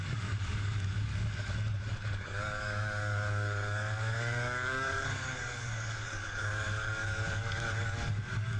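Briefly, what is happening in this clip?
Two-stroke kart engine revving hard on track.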